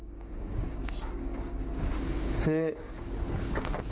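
A steady low machine hum, slowly growing louder. Near the end a whiteboard eraser starts rubbing across the board.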